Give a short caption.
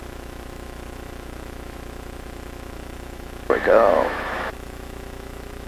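Light aircraft engine at takeoff power, a steady drone heard through the cockpit headset intercom on the takeoff roll.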